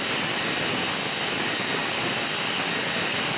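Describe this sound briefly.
Hairdryer blowing steadily over a wet watercolour painting to dry it, with a faint high whine from its motor.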